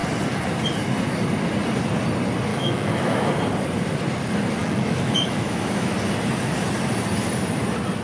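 Double-stacked container wagons of a freight train rolling past, a steady noise of steel wheels running on the rails. A few very short, faint high chirps sit on top.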